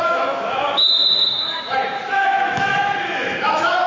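A basketball bouncing on a hardwood gym floor amid voices calling out in a large echoing gym, with a short high squeak about a second in.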